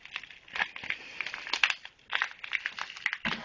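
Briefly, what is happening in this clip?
Plastic mailer package crinkling and rustling in quick, irregular crackles as it is gripped and pulled at by hand, in an attempt to tear it open.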